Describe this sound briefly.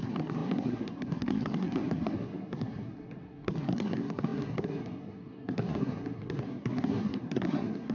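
Aerial fireworks display.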